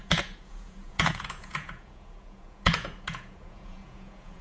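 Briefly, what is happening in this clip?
Typing on a computer keyboard.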